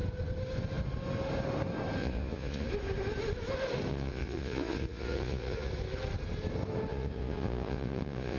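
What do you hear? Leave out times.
Electric go-kart motor whining as the kart speeds up and slows through the corners, its pitch rising and falling, over a steady low rumble.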